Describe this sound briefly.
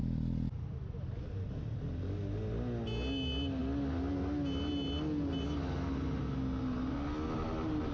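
Honda Hornet 2.0's single-cylinder engine pulling hard as the motorcycle accelerates up through highway speed, with wind rushing over the helmet or bike-mounted microphone.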